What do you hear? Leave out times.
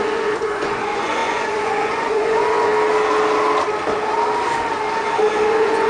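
Home Hero robot vacuum running over carpet: a steady motor hum with a higher whine that wavers up and down in pitch.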